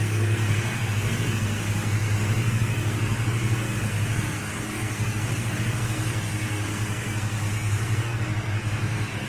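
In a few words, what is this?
lawn mower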